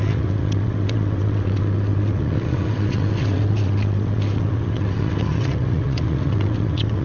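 Steady low mechanical hum that does not change, with faint scattered crackles of paper dollar bills being handled.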